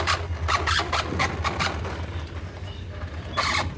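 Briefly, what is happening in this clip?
Small electric motor of a homemade remote-control toy truck whirring as it drives over concrete, running in spells that start and stop several times.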